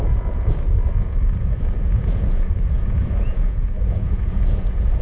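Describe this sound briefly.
Steady low rumble of an erupting Kilauea lava fissure, with scattered sharp crackles over it.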